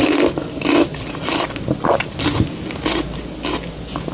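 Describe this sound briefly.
Bites into crisp bilimbi (kamias) fruit.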